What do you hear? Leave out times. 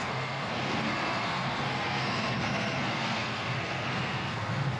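A heavy vehicle's engine running steadily.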